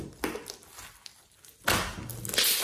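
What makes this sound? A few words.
slime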